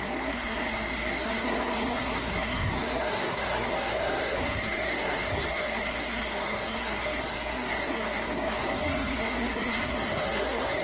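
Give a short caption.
Shark Navigator upright vacuum cleaner running over shag carpet with a steady motor whine. Scattered light crackles of grit are being sucked up, and there are a couple of soft thumps.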